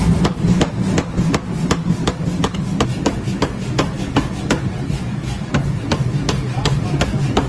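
Forging power hammer running: a steady low machine hum with light, sharp strikes repeating about three times a second.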